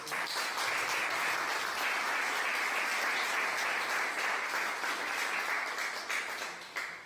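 An audience applauding. The clapping starts all at once and dies away near the end.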